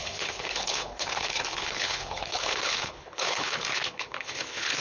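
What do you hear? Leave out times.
Plastic bubble-wrap packaging being handled and unwrapped by hand, crinkling and rustling with many small irregular crackles.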